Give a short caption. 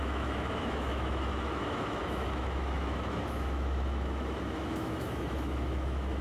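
Diesel freight train pulling away past the listener.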